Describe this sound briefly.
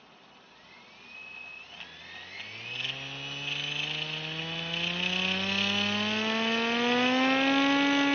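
Antweight combat robot's 3D-printed drum weapon spun by its electric motor in a test run.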